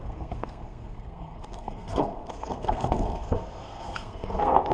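Large sheet of vehicle-wrap vinyl and its paper backing rustling and crackling as it is handled and positioned against a van panel, with small clicks and taps, louder near the end.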